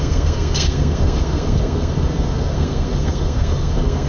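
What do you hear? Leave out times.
Pickup truck engine idling with a steady low rumble.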